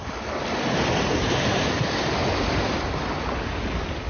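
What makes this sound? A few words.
ocean waves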